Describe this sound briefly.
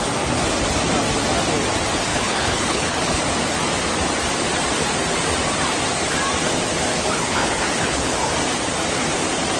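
Waterfall pouring into a pool: a steady, even rush of falling water.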